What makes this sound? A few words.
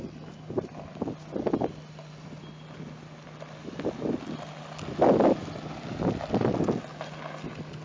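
truck engine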